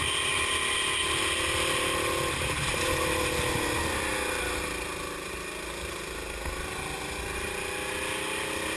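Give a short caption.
Go-kart engine running at speed, recorded from on board the kart.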